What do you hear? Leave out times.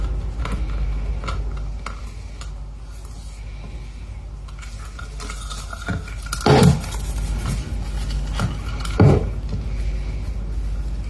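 A conure working a wooden puzzle toy: light scratching and tapping of beak and feet on wood.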